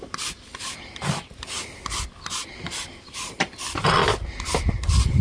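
Trigger spray bottle of fly spray squirting in a quick series of short hissing bursts, about two a second, as horses are sprayed against flies. A louder low rumble joins about four seconds in and stops abruptly near the end.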